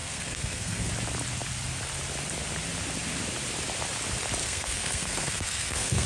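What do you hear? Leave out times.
Heavy rain pouring steadily onto flooded street water, an even hiss.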